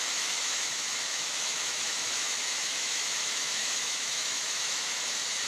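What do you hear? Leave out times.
Very heavy rain pouring down onto a street: a loud, steady hiss of a downpour.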